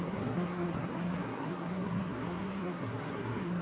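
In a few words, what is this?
hum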